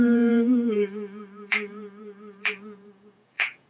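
A woman's voice humming a long held note that wavers with vibrato and fades out. Finger snaps keep a slow beat, three about a second apart, starting a little under two seconds in.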